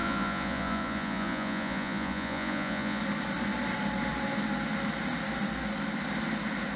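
Fire engine driving along a road: steady engine and road noise heard from inside the cab.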